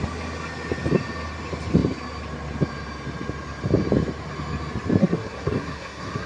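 A heavy machine's diesel engine running steadily, heard from inside its cab, with irregular knocks and rattles, a cluster of them about three and a half and four and a half seconds in.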